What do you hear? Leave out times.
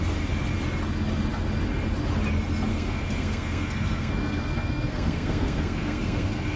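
Small toilet roll paper making production line running steadily: a continuous mechanical rumble with a low hum, a thin high whine and faint ticks.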